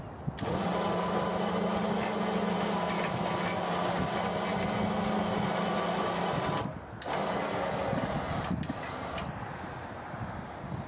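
Electric hoist motor of a Weightlifter Slide Lift van-mounted pallet crane running steadily as it lowers a pallet load to the ground. It stops about seven seconds in, runs again for about a second and a half, then gives two short bursts and stops.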